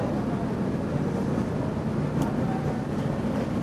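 Low room tone and steady hiss of a presentation room, with a single faint click about two and a half seconds in.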